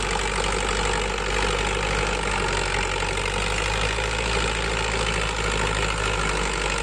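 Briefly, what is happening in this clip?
Tractor diesel engine running steadily under load, hauling a heavily laden trailer through soft sandy soil.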